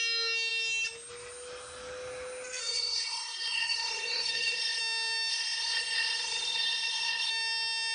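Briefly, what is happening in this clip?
Dremel rotary tool with a drill bit running at a steady high-pitched whine as it cuts around the old spark plug tube gasket in a plastic valve cover.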